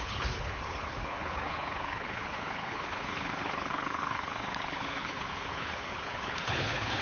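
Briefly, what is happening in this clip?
Freight train rolling away on steel rails, a steady noise of wheels on track.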